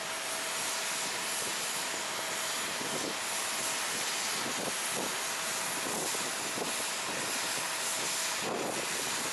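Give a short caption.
Jet airliner engines running, a steady, even noise across the apron.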